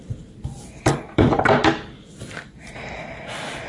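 Handling of metal dog nail clippers with plastic grips: a few short clicks and knocks in the first two seconds as they are worked and put down, then a faint rustle near the end.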